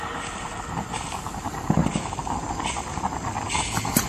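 Outdoor woodland ambience with a few scattered short knocks, the loudest about two seconds in.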